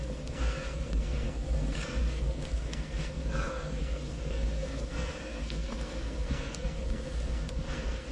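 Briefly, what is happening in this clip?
Mountain bike riding over rough ground, picked up by a GoPro 11 Black action camera: steady low wind noise on the microphone under tyre noise.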